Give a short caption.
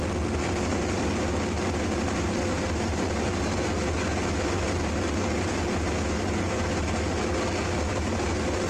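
Diesel-electric locomotive engine running steadily while the locomotive stands still, a constant low drone with a few steady hum tones above it.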